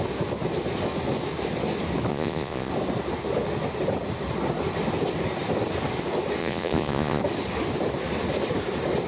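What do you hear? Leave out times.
Train running steadily along the track, heard from on board: a continuous loud rumble and rattle of the carriage and its wheels on the rails.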